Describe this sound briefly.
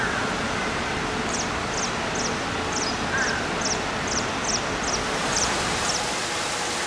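Steady outdoor rushing ambience.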